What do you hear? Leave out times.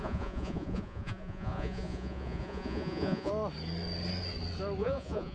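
A small Suzuki Jimny 4x4's engine revving up and down repeatedly as it climbs and crawls over dirt mounds, with people's voices in the background.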